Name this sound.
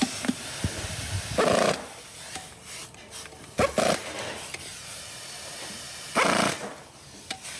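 impact wrench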